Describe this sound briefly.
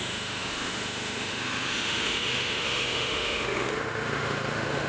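Electric pressure washer running, its motor and pump humming steadily under the hiss of the water jet as the car's wheels are rinsed off.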